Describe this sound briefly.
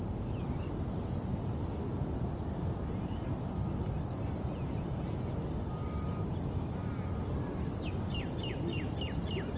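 Outdoor ambience of a quiet suburban park.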